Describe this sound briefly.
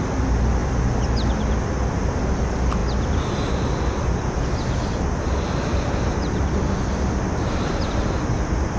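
Outdoor park ambience.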